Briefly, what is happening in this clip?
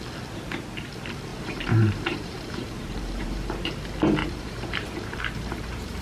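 A person chewing a mouthful of cheesy pizza.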